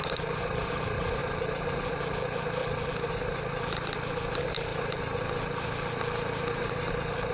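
Motorcycle engine running steadily while riding at moderate town speed, with road and wind noise. A few sharp ticks cut through, the loudest nearly four and a half seconds in.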